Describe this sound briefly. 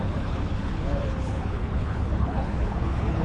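City street noise: a steady traffic rumble with indistinct voices of people nearby.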